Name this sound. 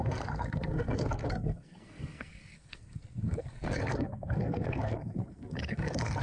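water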